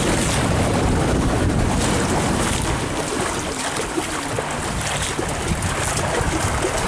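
Wind buffeting the microphone over the rush of water along a sailboat's hull in a fresh breeze of about 20 knots, with a few short splashes; the wind rumble eases in the middle and picks up again near the end.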